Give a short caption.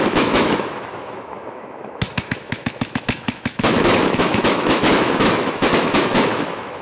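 A 250-shot fan-pattern fireworks cake ('Premiera', 1 to 1.25 inch shots) firing.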